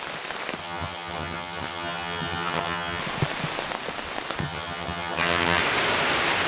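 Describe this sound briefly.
Steady rain falling on a tent's rain fly, with scattered soft drop thuds.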